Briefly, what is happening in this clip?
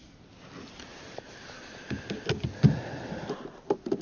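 Fishing rod, reel and rod holder handled on a kayak.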